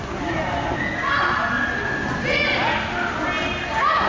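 A person calling out in short high-pitched shouts, once about a second in and again at about two and a half seconds.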